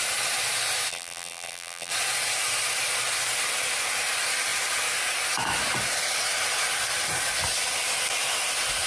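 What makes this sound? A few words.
frying chicken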